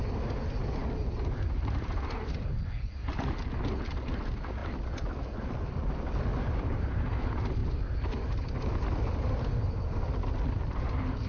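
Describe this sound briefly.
Mountain bike running fast down a dirt trail: a steady heavy rumble of wind on the microphone and tyres on the ground, with scattered knocks from the bike over rough ground.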